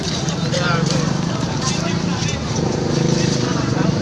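People talking nearby in a busy outdoor crowd. About three quarters of the way in, a steady engine hum comes in under the voices.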